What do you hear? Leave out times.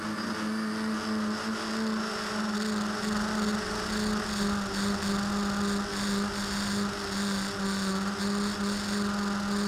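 V-tail quadcopter's electric motors and propellers whining steadily, heard from a camera mounted on the craft.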